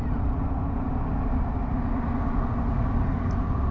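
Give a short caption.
Car driving.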